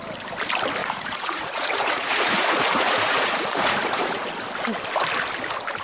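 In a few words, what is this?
splashing water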